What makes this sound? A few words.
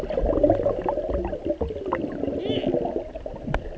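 water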